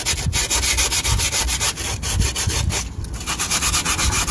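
Very fine sandpaper rubbed by hand over the thermostat housing's mating face in quick back-and-forth strokes, with a short pause about three seconds in. This cleans the gasket surface so silicone sealant can be applied.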